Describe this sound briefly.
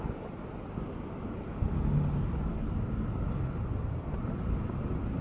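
Steady road noise heard from a riding motorcycle in city traffic: engines running and tyre hiss.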